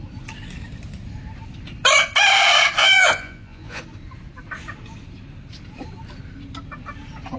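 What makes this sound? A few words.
rooster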